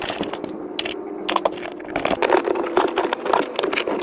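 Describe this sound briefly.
Irregular metallic clicks and scrapes as metal bolts are threaded by hand into an IKEA Strandmon chair's wooden frame, over a steady low hum.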